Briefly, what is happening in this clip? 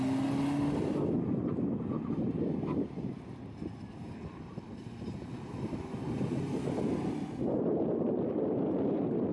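Cars driving a cone slalom at speed: engines revving hard, pitch climbing and dropping through gear changes and lifts, with tyres squealing through the tight turns several times. The sound breaks off abruptly a few times as one run gives way to another.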